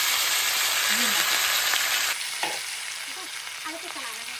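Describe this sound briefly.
Washed green peas tipped into hot mustard oil tempered with cumin, asafoetida and dried red chillies, making a loud burst of sizzling that eases into a quieter, steady frying hiss.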